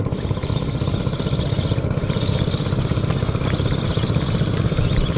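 Small fishing boat's engine running steadily with a low, even rhythm.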